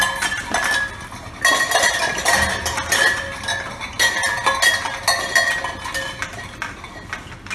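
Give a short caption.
Hanging metal cans, plastic cups and wooden dowels on a PVC-pipe puppy adventure box clattering and clinking as puppies knock into them.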